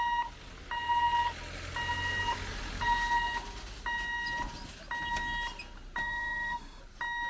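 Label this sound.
crossing alarm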